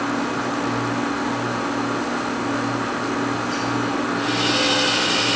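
Minipa Smartman desktop robot arm and its controller giving a low, steady electrical hum under a hiss as the arm lifts a gripped cable. The hiss grows brighter and a little louder about four seconds in.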